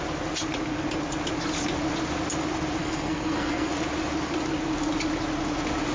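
Fishing boat's engine running steadily with an even low hum, with a few light clicks over it.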